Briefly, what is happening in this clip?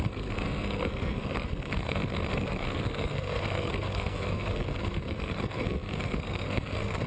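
Motorcycle engine running steadily at highway cruising speed.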